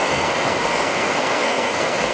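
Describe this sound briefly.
Steady, even rush of water flowing down a narrow concrete canal.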